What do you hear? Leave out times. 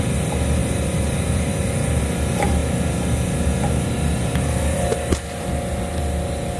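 Steady mechanical hum of a running machine.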